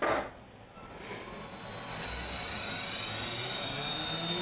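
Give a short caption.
CNC router starting its program: a short beep with a click, a few sharp clicks and brief bursts of noise.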